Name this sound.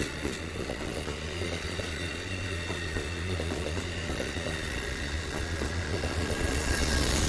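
passenger train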